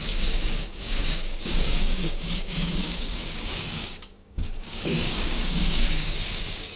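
Paint roller on an extension pole rolling wet paint onto a wall, a steady rubbing swish as it goes up and down, breaking off briefly about halfway through as the stroke turns.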